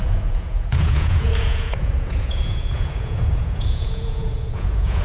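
Pickup basketball on a wooden gym floor: sneakers squeak several times in short high chirps, and the ball bounces with sharp thuds about a second in and again near the end, over players' voices.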